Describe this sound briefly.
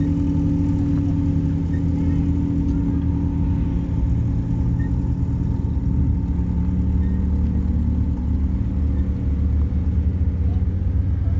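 Off-road buggy engine running steadily under load as it climbs a sand hill.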